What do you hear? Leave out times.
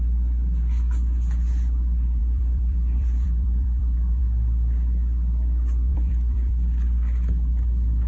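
A steady low hum.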